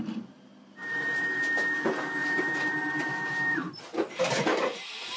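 Makera Carvera Air desktop CNC mill's motors whining steadily for a couple of seconds, then stopping abruptly. Clicks and knocks follow as the dust-collector hose is fitted to the head, and near the end a rising whine as a motor spins up. The footage runs at double speed, which raises the pitch.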